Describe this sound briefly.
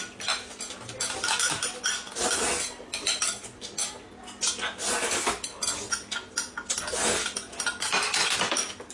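Spoons clinking against small glass cups of corn soup and plates, many quick irregular clinks, with slurping of noodles and soup.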